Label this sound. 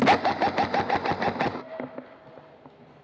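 airsoft gun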